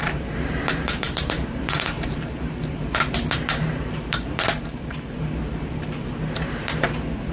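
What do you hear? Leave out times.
Hard plastic clicks and snaps from a Playmates Legendary Black Lion toy figure as its limbs and parts are moved by hand. The clicks come irregularly, in clusters with pauses between, over a faint low hum.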